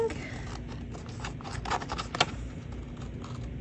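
Small scissors cutting a paper label, a few quiet snips around the middle.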